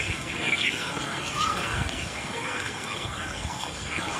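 Birds chirping in short, scattered calls over faint outdoor background noise.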